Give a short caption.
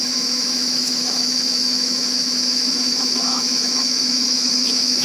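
A steady, unbroken high-pitched drone of insects in the forest, with a low steady hum beneath it.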